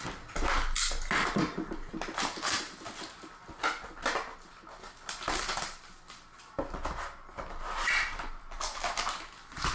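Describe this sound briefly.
A cardboard trading-card hobby box being opened and its foil card packs handled and torn open. There is irregular crinkling, rustling and tearing, with some sharp crackles.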